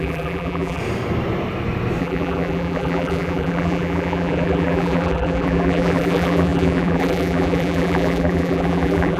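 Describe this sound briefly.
A Seoul Subway Line 7 train heard from inside the car as it runs between stations.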